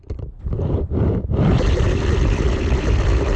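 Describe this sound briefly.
Plastic wheels of a Hot Wheels Zoom In toy car rolling along orange plastic track, heard loudly from the GoPro riding on the car.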